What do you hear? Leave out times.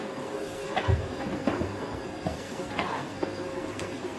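Canister vacuum cleaner switched on.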